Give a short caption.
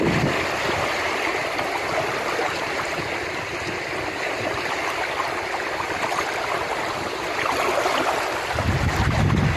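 Small sea waves lapping and washing in over the stones at the water's edge, a continuous wash of water that swells and eases.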